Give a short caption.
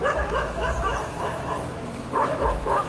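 Many short, overlapping animal calls in a busy chatter. Thin, higher chirps are mixed in over the top.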